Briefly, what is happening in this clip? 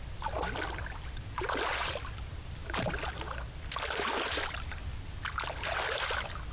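A hooked redfish thrashing at the surface beside the boat while it fights the line.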